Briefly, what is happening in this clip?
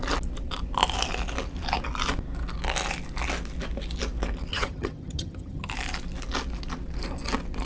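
Close-miked biting and chewing of crisp, crumb-coated fried corn dogs and crinkle-cut fries: an irregular run of sharp, dry crunches with chewing between them.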